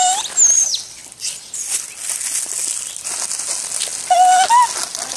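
Long-tailed macaques giving short high-pitched cries, one at the start and another about four and a half seconds in, each held briefly and then sliding in pitch.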